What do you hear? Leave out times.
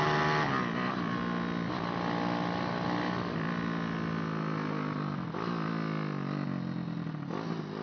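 Motorcycle with an SND ZS190 (Daytona Anima replica) single-cylinder four-stroke engine, under way and accelerating through its five-speed gearbox. The engine note climbs steadily in each gear and drops sharply at each shift, several times, and later eases and picks up again with the throttle.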